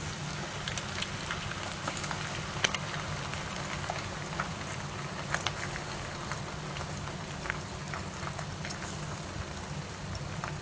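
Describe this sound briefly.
Marinated chicken lollipops deep-frying in hot sunflower oil: a faint, steady sizzle with scattered small crackles and pops.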